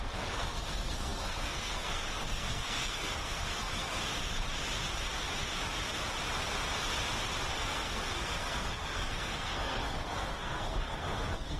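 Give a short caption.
Steady rushing wind noise from airflow buffeting the microphone of a camera aboard a small aircraft in flight.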